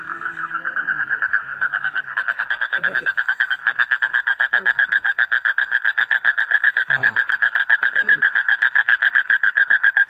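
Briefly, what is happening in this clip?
A toad calling with its throat sac blown up: a long, rapid trill.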